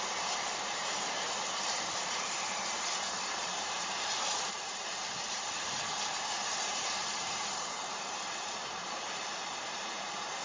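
Steam locomotive letting off a steady hiss of steam, with white steam escaping low at the front by the cylinders. The hiss dips slightly about five seconds in.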